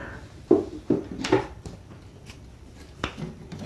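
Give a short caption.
Plastic toy kitchen being tugged and rattled as a child pulls at its stiff oven door.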